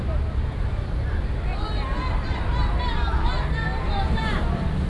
豐原果菜批發市場, Taichung City - Vegetables and fruits wholesale market
Walking in the Vegetables and fruits wholesale market, Binaural recordings, Sony PCM D100+ Soundman OKM II